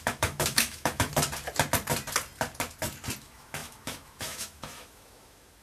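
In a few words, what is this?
ceiling fan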